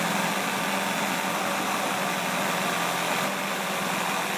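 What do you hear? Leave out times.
Ridgid R86447 18V cordless one-handed reciprocating saw running steadily as its stock blade saws through a 2x4.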